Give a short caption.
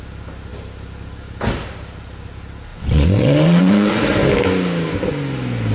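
BMW Z4 E89 3.0i's naturally aspirated 3.0-litre straight-six, on its stock exhaust with a modified centre pre-silencer, idling steadily.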